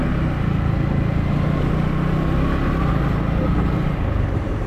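Motorcycle engine running steadily as the bike is ridden.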